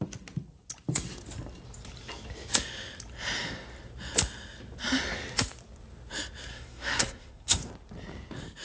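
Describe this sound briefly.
A person searching a room: shuffling and rustling, with a string of sharp knocks and clicks as objects are moved and rummaged through.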